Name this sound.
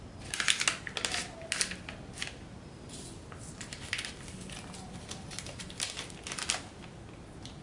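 packaging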